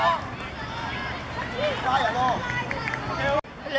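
Several voices shouting and calling out over one another, some of them high-pitched, during a children's five-a-side football game. The sound breaks off abruptly just before the end, then picks up again.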